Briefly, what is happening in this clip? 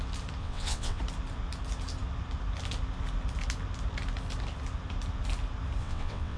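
Foil card-pack wrapper crinkling and tearing as it is pulled open by hand, with scattered short crackles, over a steady low hum.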